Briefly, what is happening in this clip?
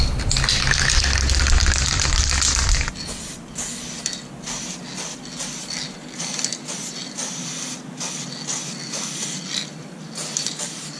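Aerosol spray-paint can hissing against a wall in repeated bursts, starting and stopping many times.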